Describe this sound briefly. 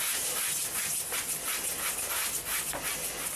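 Hands rolling balls of dough on a floured wooden board: a run of soft rubbing and brushing strokes.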